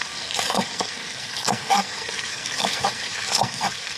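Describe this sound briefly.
Kitchen knife chopping onion and scallion on a plastic cutting board: irregular sharp taps of the blade striking the board, over a steady hiss.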